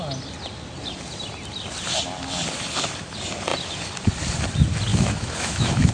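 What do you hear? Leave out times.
A boar grunting intermittently while being driven across grass.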